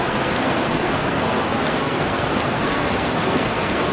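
A steady, even rushing noise of outdoor background at a moderate level, with no voices.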